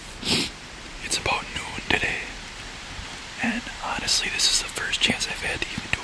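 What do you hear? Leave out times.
A man whispering in short breathy phrases, with sharp hissing s-sounds.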